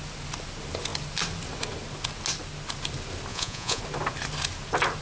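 Paper pages of a 1967 book being turned by hand: scattered soft rustles and sharp flicks of the paper, the sharpest about two and a half seconds in, with a run of smaller ticks near the end.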